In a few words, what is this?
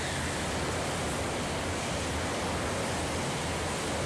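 train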